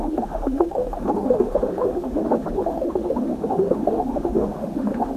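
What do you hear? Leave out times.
Steady underwater bubbling: a dense, even stream of small bubbles, dull in tone with little sharp top.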